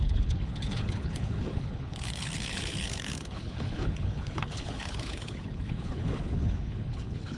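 Wind buffeting the microphone on a drifting offshore fishing boat, a heavy low rumble, with water noise against the boat. About two seconds in, a brighter hiss of water or spray lasts around a second.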